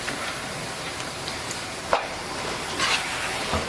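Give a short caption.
Red-pepper-marinated meat and onions sizzling in a large wok while being stirred and turned with a metal utensil, which clicks and scrapes against the pan over a steady frying hiss.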